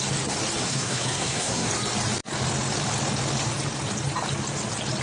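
Small maida papdi puris deep-frying in hot oil in a steel kadhai: a steady sizzle and bubbling that cuts out for an instant about two seconds in.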